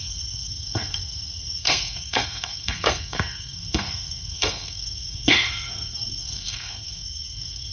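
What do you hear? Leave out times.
Horsebows being shot.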